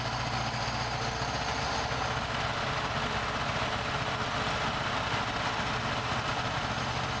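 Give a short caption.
1930 Ford Model A pickup's four-cylinder flathead engine running steadily while driving, heard from inside the cab. It is very noisy because the carburetor has no air cleaner.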